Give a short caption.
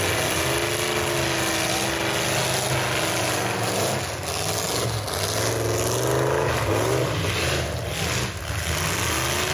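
Several demolition derby trucks' engines revving up and dropping back over and over, with the sharp crunch of trucks ramming into one another now and then.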